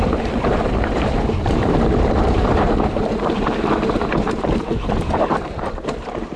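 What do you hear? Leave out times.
Mountain bike riding a dirt trail: tyres rolling over the ground with frequent short clicks and knocks from the bike, under steady wind noise on the action camera's microphone.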